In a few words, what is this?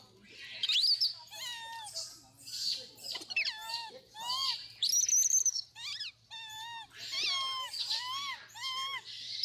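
baby monkey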